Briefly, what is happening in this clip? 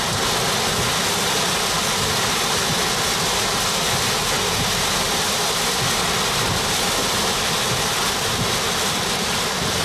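Heavy wind-driven rain and hail pelting a vehicle's roof and windshield, heard from inside the car as a loud, dense, unbroken roar with a low rumble underneath.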